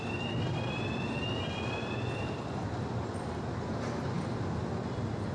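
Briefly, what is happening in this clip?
A small mall ride train rolling past on its narrow-gauge track, with a steady rumble.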